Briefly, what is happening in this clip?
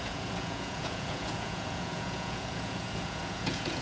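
A rally car engine idling steadily.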